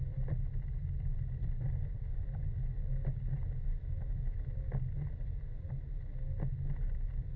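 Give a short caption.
Car driving on a snow-covered road, heard from inside the cabin: a steady low rumble of engine and tyres.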